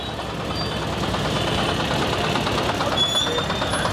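A motor vehicle engine idling steadily amid street traffic noise, with a brief high-pitched tone right at the start.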